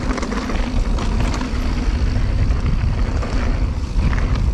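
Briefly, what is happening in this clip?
Electric mountain bike riding down a rough downhill trail: wind rushing on the microphone with a steady low rumble, and scattered knocks and rattles from the bike going over bumps.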